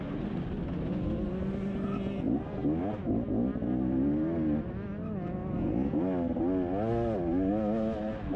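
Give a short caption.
A 2024 KTM 250 SX two-stroke single-cylinder motocross engine ridden hard, its pitch rising and falling with throttle and gear changes.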